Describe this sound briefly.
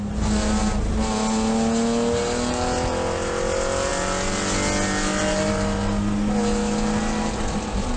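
BMW E46 330i race car's 3.0-litre inline-six heard from inside the cockpit under full race load. Its pitch climbs as it pulls through the gears.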